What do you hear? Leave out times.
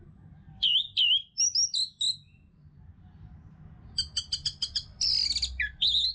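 Orange-headed thrush singing.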